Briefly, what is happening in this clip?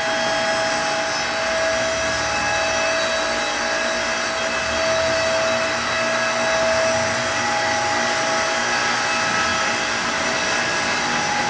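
Pump motor on an FPEC vacuum paddle blender switches on suddenly and runs steadily with a whine and hiss while the hinged lid is raised.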